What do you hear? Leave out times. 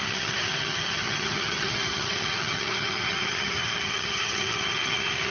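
DeWALT DWP611 compact router running at high speed as the spindle of an X-Carve CNC machine, milling wood, with a shop vacuum running on the dust hose.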